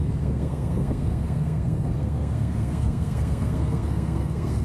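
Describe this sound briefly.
Steady engine drone of a motorbike under way, mixed with wind rushing over the microphone, with no distinct events.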